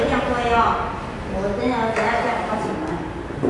海山宮, Zhonghe Dist., New Taipei City - In the temple
In the temple, Child and mother, Traffic Sound
Sony Hi-MD MZ-RH1 +Sony ECM-MS907
16 February 2012, 18:30